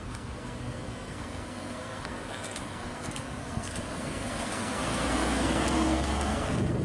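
Mercedes-AMG C43 sedan driving slowly up and past close by, its engine and tyres growing louder to a low steady rumble that peaks around five and a half to six and a half seconds in.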